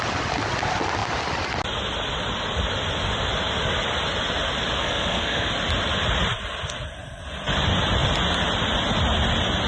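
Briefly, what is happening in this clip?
Floodwater rushing through a street in a steady noisy rush, with rain and indistinct voices of onlookers.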